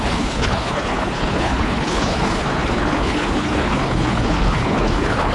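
Steady urban ambience: a continuous low rumble with faint distant voices.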